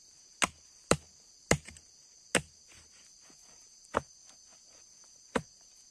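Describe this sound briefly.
A wooden post being set in the ground: a string of sharp, well-spaced knocks as the earth around its base is packed down, over a steady high insect chorus.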